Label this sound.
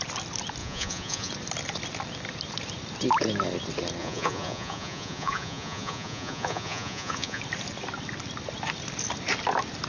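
water splash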